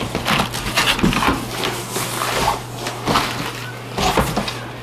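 Cardboard packing of a new toilet's box being handled: a scattered run of rustles, scrapes and sharp knocks, over a steady low hum.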